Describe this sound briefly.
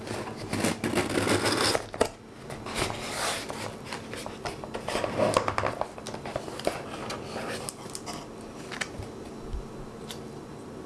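Cardboard shipping box being opened by hand.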